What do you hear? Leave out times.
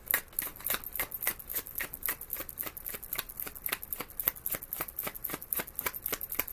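A tarot deck being shuffled by hand, overhand style.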